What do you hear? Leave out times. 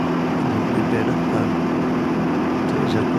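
Belt-driven canola (mustard) thresher running steadily: a continuous mechanical drone with a constant hum.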